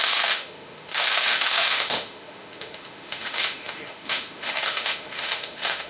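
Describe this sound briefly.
Moyu Weilong 3x3 speedcube being turned at speed.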